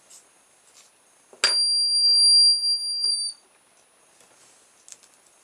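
Car reversing beeper's sounder giving one steady, very high-pitched beep about two seconds long, starting suddenly a little under two seconds in. A few faint clicks are heard around it.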